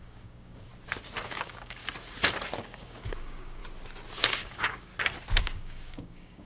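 Sheets of paper rustling and being shuffled in irregular bursts, with a soft thump on the table near the end.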